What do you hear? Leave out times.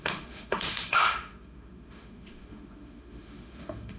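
A metal fork scraping and clinking against a plate as cooked chicken is pulled apart, in short irregular clicks and scrapes.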